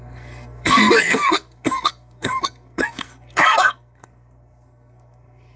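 A man coughing about five times in quick succession, starting about half a second in and lasting about three seconds, after inhaling a dab of cannabis concentrate.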